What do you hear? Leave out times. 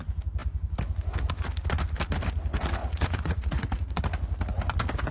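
A barefoot horse's hooves crunching over rocky ground as it moves from a walk into a canter.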